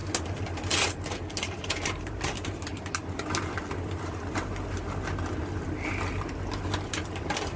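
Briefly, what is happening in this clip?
Pork menudo simmering in a wok, with small pops and clicks over a steady low hum.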